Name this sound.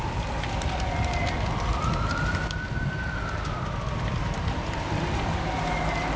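siren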